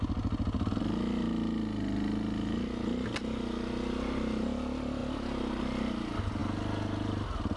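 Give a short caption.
Enduro motorcycle engine running off-road, its pitch rising and falling constantly with the throttle.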